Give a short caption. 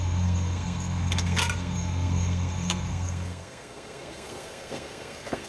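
Electric motor running with a steady hum and a faint high whine.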